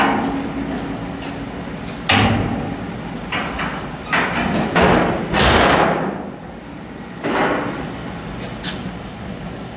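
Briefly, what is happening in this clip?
The stiff hood of a bare-steel 1951 Chevrolet pickup being worked open: a string of separate knocks and metal clunks, about eight spread out, as the latch is freed and the hood is lifted.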